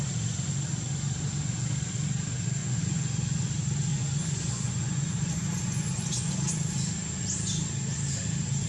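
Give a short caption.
Outdoor ambience: a steady low rumble and a steady high-pitched whine.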